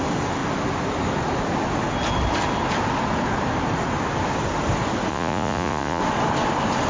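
Steady wind rumbling on the microphone during a typhoon, mixed with traffic noise from cars on a wet road.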